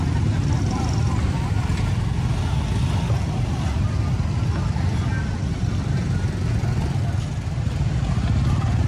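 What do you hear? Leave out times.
Busy roadside street-market ambience: a steady low rumble of motorbikes and traffic, with people talking nearby.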